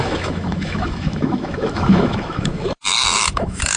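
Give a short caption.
Wind on the microphone and choppy water around a small boat.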